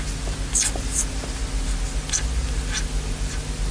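Pen scratching on a sheet of paper in a few short strokes, over a low steady hum.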